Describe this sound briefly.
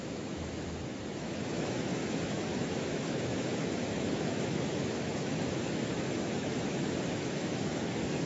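A motorcycle rides past on a gravel track.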